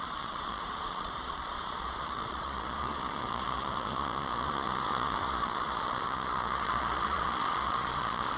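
Steady rushing noise of coastal wind and surf, growing a little louder about three seconds in.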